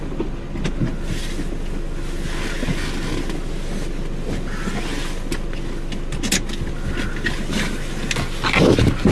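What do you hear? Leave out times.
Car engine running at a low, steady hum, heard from inside the cabin. A few scattered clicks.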